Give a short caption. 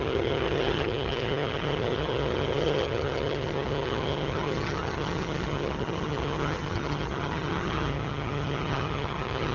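Boeing 777-200ER taxiing, its jet engines running steadily at low power: a constant rush of engine noise with a thin, steady high whine.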